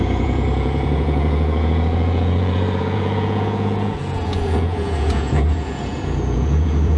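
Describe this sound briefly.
A Volvo F16 Intercooler truck's inline-six diesel engine pulling at low speed, heard from inside the cab as a steady low drone.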